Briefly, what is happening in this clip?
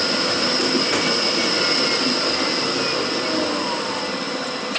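Melbourne tram running along its track, heard from inside the passenger saloon.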